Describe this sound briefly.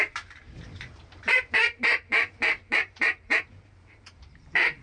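Duck call blown by a hunter: long runs of rapid quacking chatter (feed call) broken by short pauses.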